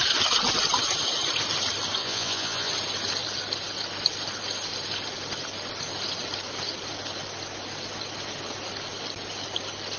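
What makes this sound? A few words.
running water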